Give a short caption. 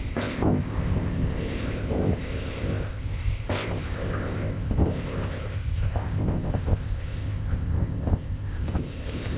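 Wind buffeting the microphone as a Trek Roscoe 9 mountain bike is ridden along a dirt trail, a steady heavy rumble.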